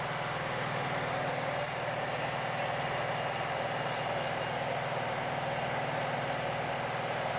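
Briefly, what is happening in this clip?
Class 156 diesel multiple unit's underfloor diesel engine running steadily, heard inside the carriage.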